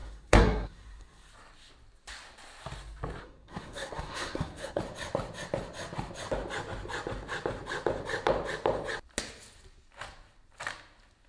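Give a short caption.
Knocks and thuds of noodles being made by hand on a wooden board.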